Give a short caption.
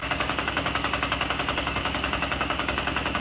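The engine of a small outrigger boat running steadily under way, a fast even chugging.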